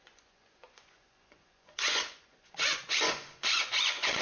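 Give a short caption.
Cordless impact driver driving screws into wood, in about six short runs of rapid rattling hammering.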